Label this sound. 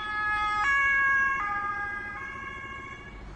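ambulance siren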